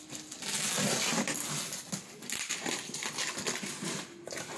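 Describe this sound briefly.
Scissors cutting and tearing the packing tape on a cardboard shipping box, with the cardboard crackling, scraping and rustling in irregular bursts and a few sharp knocks.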